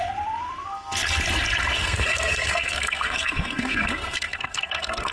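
Water sloshing and bubbling around a camera held at the waterline, starting suddenly about half a second in with many crackles and pops. It follows a brief rising tone.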